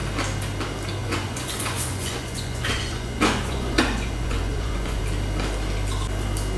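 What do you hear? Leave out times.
Close-up eating sounds: scattered small clicks and smacks from chewing and from fingers picking apart fried fish, over a steady low hum.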